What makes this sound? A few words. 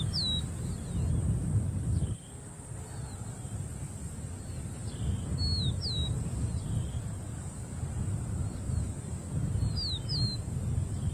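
bird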